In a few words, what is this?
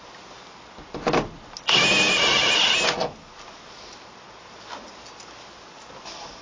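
drill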